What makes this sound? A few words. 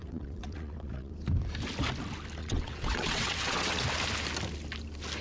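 fish splashing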